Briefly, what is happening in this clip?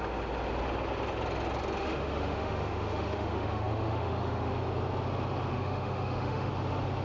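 Heavy water-tanker truck engine idling steadily.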